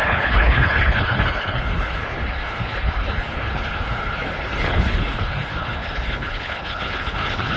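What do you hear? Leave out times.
The jet engines of a KLM Airbus A330 on its landing roll-out: a steady roar with a high whine that slowly falls in pitch as the airliner rolls past. Gusty wind rumbles on the microphone underneath.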